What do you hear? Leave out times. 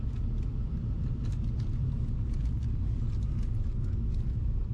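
Steady low road and engine rumble heard from inside the cabin of a moving passenger van.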